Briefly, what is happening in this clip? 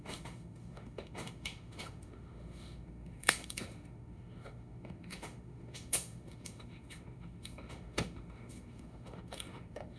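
Close-up chewing and biting while eating snow crab legs, broken by irregular sharp cracks and snaps of shell.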